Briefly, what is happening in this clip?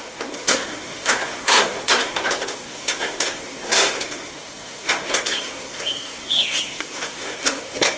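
A steel sawmill band blade for a Wood-Mizer LT15 clicking and clanking in irregular bursts as it is handled and fitted around the mill's blade wheels.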